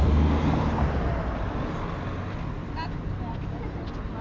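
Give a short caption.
City street traffic.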